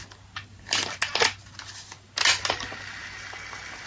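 Sharp plastic clicks and handling noise from the buttons of a personal cassette player being pressed: one click at the start, a short cluster about a second in, and another about two and a half seconds in.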